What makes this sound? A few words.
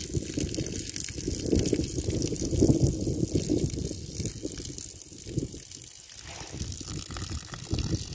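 water stream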